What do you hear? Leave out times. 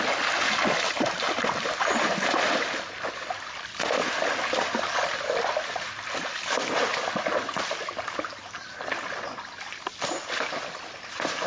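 Water splashing and trickling in a shallow river.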